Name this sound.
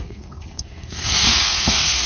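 griddle sizzle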